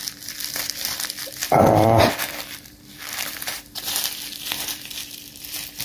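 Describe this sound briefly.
Plastic bubble wrap crinkling and rustling as hands unwrap a small diecast model car.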